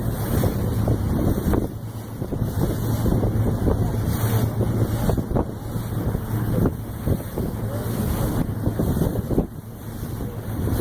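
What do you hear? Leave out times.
Tour boat under way: a steady low engine drone beneath gusty wind buffeting the microphone.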